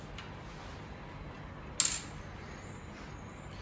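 Small plastic toy parts being handled and fitted together: a couple of light clicks, the sharpest about two seconds in, over a faint low room hum.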